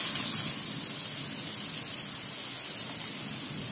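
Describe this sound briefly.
Chopped onions frying in hot oil in a nonstick kadai.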